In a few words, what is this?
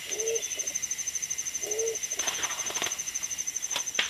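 pigeon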